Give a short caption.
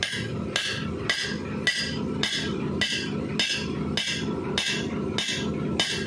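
Hammer blows on metal.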